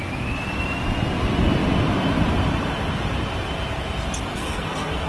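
Jet airliner engines running: a low rumble that swells about one and a half seconds in and then eases, with a high engine whine that rises and then holds steady.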